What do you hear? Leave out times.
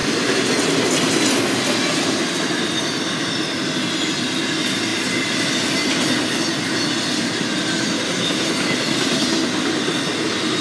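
Double-stack container train's cars rolling on the rails: a steady rumble of steel wheels with faint high-pitched wheel squeal over it.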